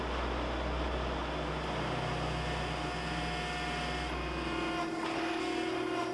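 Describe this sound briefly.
Hydraulic forging press running with a steady machine drone.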